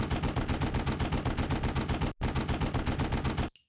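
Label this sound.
gunfire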